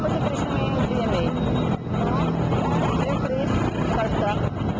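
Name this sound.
police siren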